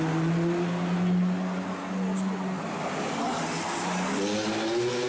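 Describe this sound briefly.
Ferrari sports car engines running and revving as the cars drive past one after another.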